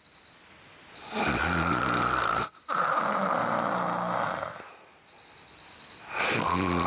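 A person snoring loudly: long snores of one to two seconds each, three in all, with a quieter breath between the second and the third.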